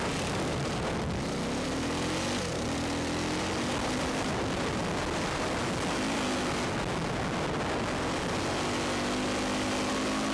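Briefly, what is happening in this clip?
ATV engine running hard and revving up and down, under heavy wind rush on a helmet-mounted microphone.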